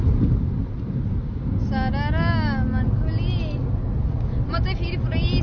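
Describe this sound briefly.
Steady low road and engine rumble inside the cabin of a Honda car driving at highway speed.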